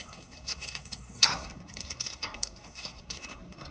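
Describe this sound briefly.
Dark-eyed juncos feeding on sunflower seeds on a wooden platform feeder: many scattered light taps and seed rattles from pecking and hopping.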